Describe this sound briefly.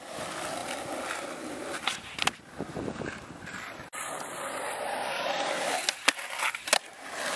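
Skateboard wheels rolling over rough asphalt, with sharp clacks of the board hitting the ground at intervals as tricks are popped and landed.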